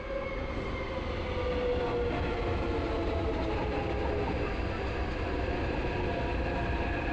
Fuxinggang Station, Taipei - On the platform
In the MRT station platform, Waiting for the train
Binaural recordings, ( Proposal to turn up the volume )
Zoom H4n+ Soundman OKM II
北投區, 台北市 (Taipei City), 中華民國, 16 February 2014